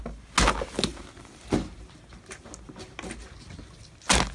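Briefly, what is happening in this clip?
Handling noise of fidget toys being set down on a paper sheet.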